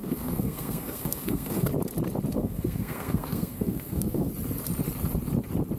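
Specialized Status 160 mountain bike riding down a dirt bike-park trail: a busy low rumble of tyres over rough ground, with rapid knocks and rattles from the bike over bumps.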